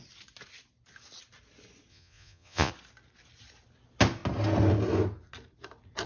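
A TH350C transmission valve body being handled on a workbench: a sharp click about two and a half seconds in, then a knock as the casting is set down, followed by about a second of scraping as it slides on the bench. A few light clicks come near the end.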